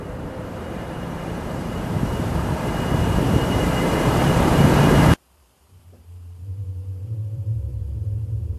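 A rushing noise with a deep rumble, growing steadily louder, cuts off abruptly about four and a half seconds in. After a moment of near silence, a low steady hum sets in and slowly builds.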